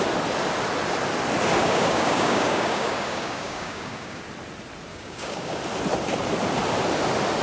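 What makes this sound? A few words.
rushing noise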